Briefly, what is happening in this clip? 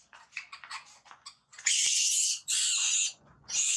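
Infant macaque crying in distress: a run of short, sharp squeaks.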